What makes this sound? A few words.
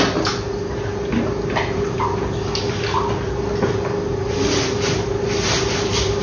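kitchen utensils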